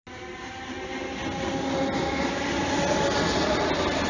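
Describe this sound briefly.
SNCF Z6400 electric multiple unit running past close by.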